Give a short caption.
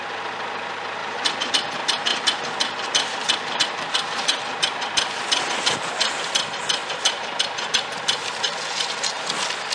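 Tractor engine running steadily, driving a vertical-roller sugarcane mill.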